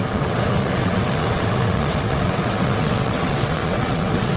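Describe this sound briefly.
Combine harvester running.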